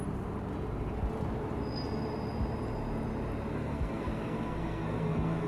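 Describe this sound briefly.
Street traffic ambience: a steady rumble of road vehicles.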